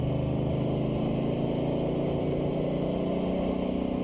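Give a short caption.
International Harvester Scout II's engine under way at track speed, heard from a camera on the front air dam.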